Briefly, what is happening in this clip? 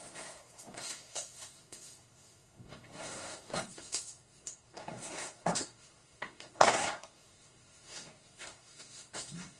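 Handheld adhesive tape gun (Scotch ATG-style tape glider) run across cardstock in a series of short strokes, laying double-sided adhesive, with paper being handled and set down on a cutting mat.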